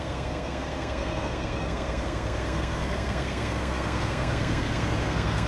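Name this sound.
semi truck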